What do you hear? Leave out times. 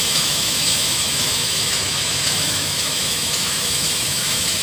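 Steady high-pitched hiss that does not change.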